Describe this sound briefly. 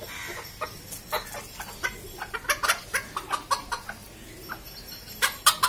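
A small flock of Chabo (Japanese bantam) chickens clucking: runs of quick, short clucks separated by brief pauses.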